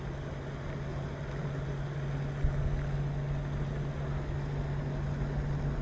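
A steady low mechanical hum over an even hiss, with one short click a little over two and a half seconds in.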